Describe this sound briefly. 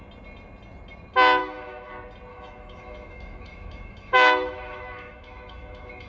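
Diesel freight locomotive's air horn sounding for the grade crossing as the train approaches.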